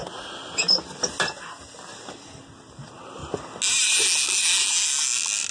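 Fishing reel's drag buzzing as a hooked paddlefish pulls line out. It stops just after the start and buzzes again for about two seconds in the second half. There are a couple of sharp knocks about a second in.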